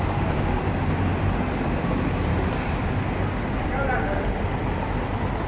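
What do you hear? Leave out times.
Steady city street background noise, mostly a low rumble.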